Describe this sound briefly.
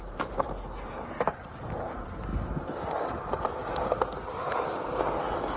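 A skateboard.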